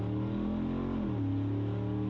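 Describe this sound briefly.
Silverado truck engine idling with a steady low rumble, heard from inside the cab.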